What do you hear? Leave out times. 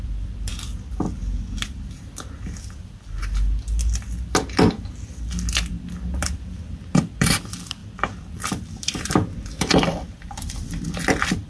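A metal spatula stirring and lifting a wet, gritty mix of fake snow, glitter glue and glitter in a glass bowl.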